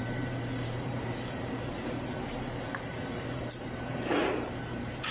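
Steady low hum of an air conditioning unit, with two short noises about two-thirds of the way through as fried chicken is handled on the plate.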